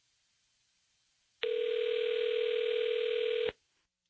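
Telephone ringback tone on an outgoing call: one steady ring about two seconds long, starting a little over one and a half seconds in and cutting off sharply, while the line waits to be answered.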